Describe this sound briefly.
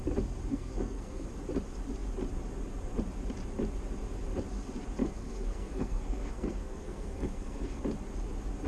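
Vehicle heard from inside the cabin while driving on a wet road: a steady low engine and road drone, with irregular ticks and taps of water drops hitting the windscreen and body as the wipers run.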